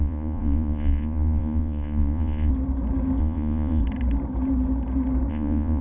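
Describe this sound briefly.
Steady low wind and road rumble on the microphone of a handlebar-mounted camera on a moving bicycle, with scattered light clicks and rattles.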